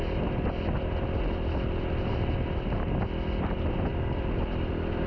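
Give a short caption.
Motorbike on the move: wind rumbling on the microphone over the steady hum of the engine.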